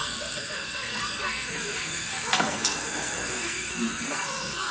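Steady hiss of dental chairside equipment working in a child's mouth during tooth-sealant treatment, with two sharp clicks about two and a half seconds in.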